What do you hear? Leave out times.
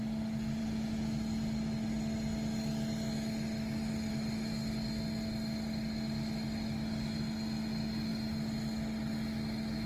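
Jet turbine running steadily at idle: a constant loud drone with a high whine held on one pitch.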